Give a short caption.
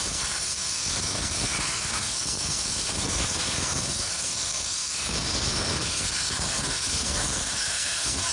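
Compressed-air blow gun hissing loudly in three long blasts, cleaning out a VW Beetle's transmission bellhousing.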